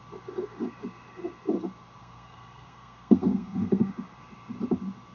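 Soft, irregular handling noises, low rubs and light knocks, as a piston with its rings is turned in the hands to set the ring gaps; a louder cluster comes about three seconds in.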